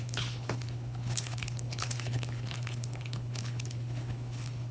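Scattered small clicks and crinkles of resin diamond-painting drills shifting in a plastic drill tray as it is handled and tilted, over a steady low hum.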